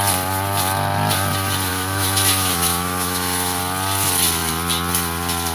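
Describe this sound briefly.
Yasuka backpack brush cutter's engine running at high revs, its pitch sagging and recovering again and again as the blade bites into dense ferns.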